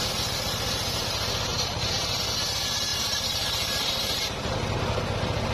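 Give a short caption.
Homemade bench-mounted circular saw ripping a teak plank. The blade hisses through the wood over the steady drone of its driving motor.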